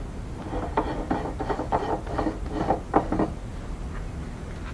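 Metal-on-metal rubbing and light irregular clicking as a threaded lathe drive dog plate is unscrewed by hand from a steel thread plug gauge held in the chuck. The clicks are busiest between about one and three and a half seconds in.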